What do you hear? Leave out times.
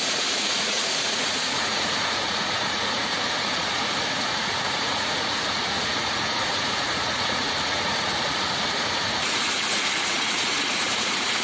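Rows of water jets in a basin fountain splashing into the pool.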